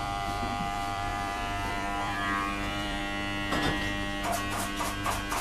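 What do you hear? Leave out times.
Corded electric hair clippers running with a steady motor buzz.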